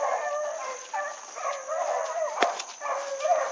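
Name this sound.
dogs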